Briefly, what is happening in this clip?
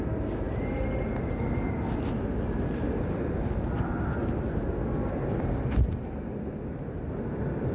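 Passenger train rolling past a station platform: a steady low rumble of coaches and wheels.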